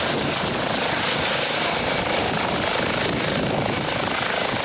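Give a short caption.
Eurocopter EC135 P1 twin-turbine helicopter (Pratt & Whitney engines) hovering and setting down onto its landing pad: a loud, steady roar of rotor and turbines with thin high whining tones over it.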